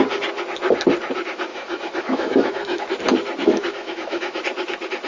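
German Shepherd puppy, about four months old, panting rapidly right at the microphone, with a few louder breaths among the quick even pants.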